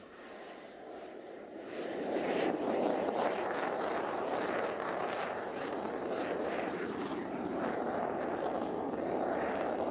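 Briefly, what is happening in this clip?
Mitsubishi F-2 fighter's single F110 turbofan on a low approach, growing louder as the jet nears. Its high whine slides down in pitch as it passes.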